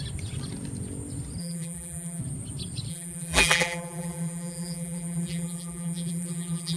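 A single air rifle shot: one sharp crack about three and a half seconds in, followed at once by a fainter knock.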